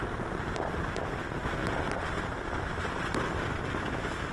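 Ground fountain firework spraying sparks with a steady hiss, broken by five sharp pops in the first three and a half seconds.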